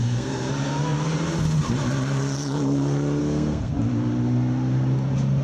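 Rally car engine at high, steady revs as the car approaches on the stage, with two brief dips in the note about one and a half and three and a half seconds in.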